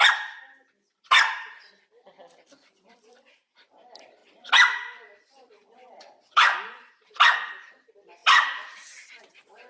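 Small black dog barking six times in short, sharp barks: two near the start, then four more from about four and a half seconds in. Faint murmur of voices in the gaps.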